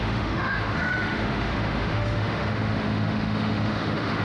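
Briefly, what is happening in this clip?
Steady hum of distant road traffic from a busy road far below, with a low engine drone.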